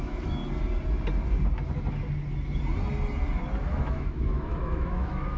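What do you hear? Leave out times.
Electric forklift driving and turning, its motor whine rising and falling over a steady low rumble, with a few light clicks and knocks.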